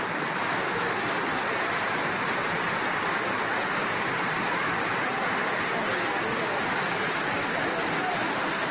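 Water pouring down the tall wall of a large man-made waterfall fountain: a steady, even rush.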